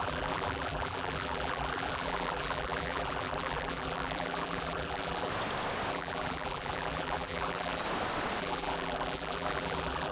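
Creek water rushing steadily through a riffle, with short high chirps repeating about once a second.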